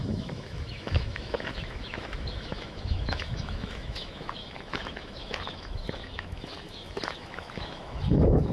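Footsteps of a person walking on a paved street, a soft recurring tread. About eight seconds in, a louder rushing noise of wind on the microphone comes up over them.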